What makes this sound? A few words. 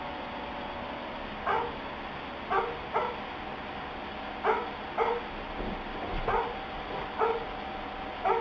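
dog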